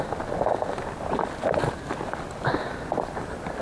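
Footsteps of a person walking through forest undergrowth, leaves and brush rustling with each step at a steady walking pace.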